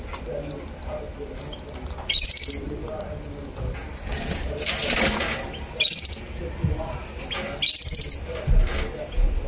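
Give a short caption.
Canary nestlings begging.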